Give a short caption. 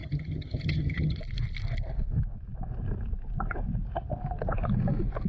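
Water gurgling and sloshing heard through an underwater action camera.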